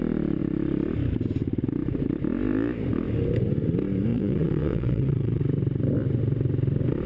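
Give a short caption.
Enduro dirt bike engines running close by, idling and revving in uneven rises and falls, with some rattling clatter.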